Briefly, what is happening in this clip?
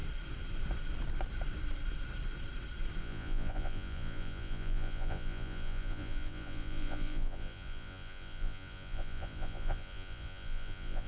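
Steady rumble of wind on a bike-mounted action camera's microphone and tyres rolling on asphalt as the bicycle rides along, with a few light clicks and rattles from the bike.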